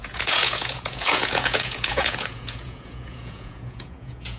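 Foil wrapper of a 2015 Panini Contenders football card pack being torn open and crinkled, with the sharpest rip about a second in. After about two and a half seconds it dies down to a few faint ticks as the cards are handled.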